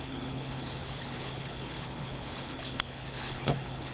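A steady high-pitched chorus of crickets with a low steady hum under it. A sharp click about three seconds in and a short thump just after.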